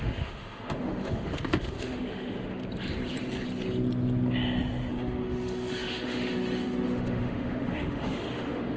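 A Daiwa Saltist spinning reel being cranked with a steady whirring hum as a hooked sheepshead is fought up to the boat. Near the end the fish splashes at the surface.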